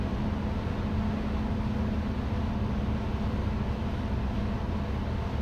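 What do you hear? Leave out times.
Steady running noise inside the driver's cab of an NS ICM electric multiple unit under way: a constant low rumble with a steady hum.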